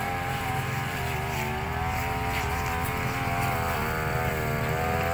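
A small engine running steadily, its pitch wavering slightly.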